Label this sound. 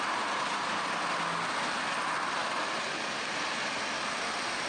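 tractor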